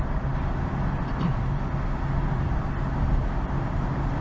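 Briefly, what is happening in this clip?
BMW M240i's 3.0-litre B58 inline-six and road noise while cruising at a steady speed, the engine note holding one pitch.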